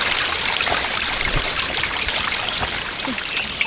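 Steady outdoor rushing noise with light scattered crackles, slowly getting quieter.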